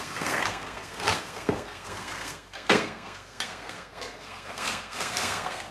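Clear plastic bag crinkling and rustling as a heavy metal limited-slip differential is pulled out of it. Two sharp knocks sound about one and a half and two and a half seconds in, the second the loudest.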